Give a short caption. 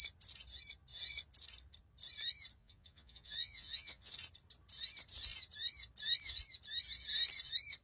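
Olive-backed sunbird (sogok ontong) calling: rapid runs of high, sharp chirps in quick bursts.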